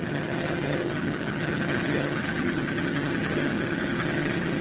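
Land Rover Discovery TD5's five-cylinder turbodiesel engine working steadily as the truck crawls through a deep mud rut, its pitch rising slowly in the second half.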